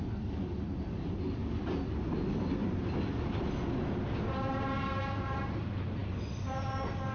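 A train rumbling by loudly, with its horn sounding two long blasts in the second half, the second carrying on at the end.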